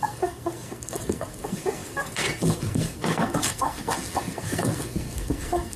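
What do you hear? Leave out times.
Newborn cocker spaniel puppies squeaking and whimpering in short high chirps.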